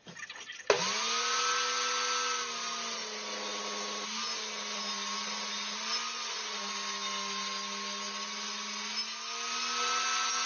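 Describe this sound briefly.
Power saws cutting wood: a saw motor runs with the blade cutting through timber in two stretches broken by short pauses.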